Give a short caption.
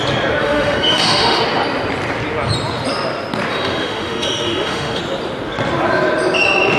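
Players' shouts and calls echoing in a large sports hall during an indoor futsal game, with the thuds of the ball being kicked.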